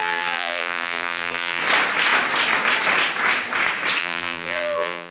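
Church congregation applauding, with a couple of brief calls from the crowd, the clapping dying away near the end.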